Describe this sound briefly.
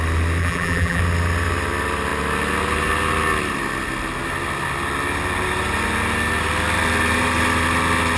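Paramotor engine and propeller running, the pitch rising and falling several times as the throttle is worked.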